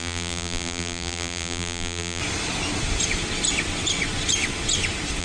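Small bird chirping: a quick run of about seven short, high chirps that sweep downward, a little past two and a half seconds in, over a faint, steady low rumble.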